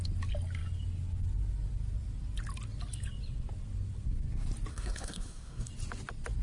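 Liquid poured from a small plastic bottle cap into a basin of water, dripping and trickling, with scattered small splashes and clicks. The clicks and drips come thickest about two thirds of the way through.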